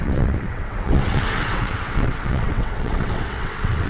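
Wind buffeting the microphone of a body-worn camera, a heavy steady rumble. From about a second in, tyre hiss from traffic on the wet road swells up beneath it.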